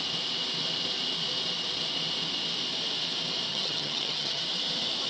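Horizontal band sawmill running, its blade cutting a log with a steady high hiss that never changes.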